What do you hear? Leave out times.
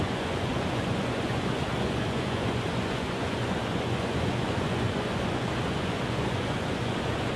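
Waterfall cascading over rock: a steady, unbroken rush of falling water.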